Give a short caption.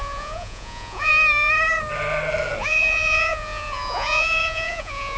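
Several domestic cats meowing at once, overlapping calls following one another with hardly a pause.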